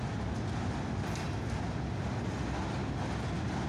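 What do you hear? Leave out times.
Freight train of autorack cars rolling past close by: a steady rumble of steel wheels on the rails.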